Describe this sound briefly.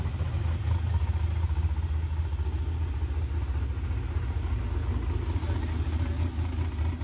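Sand rail's LS1 V8 engine idling steadily with a deep, even exhaust note.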